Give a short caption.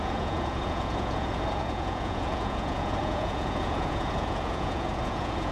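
Narrow-gauge NDM1 diesel locomotive's engine running steadily.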